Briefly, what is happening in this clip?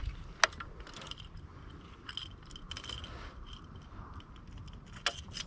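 Footsteps on loose shoreline rock and the handling of a baitcasting rod and reel.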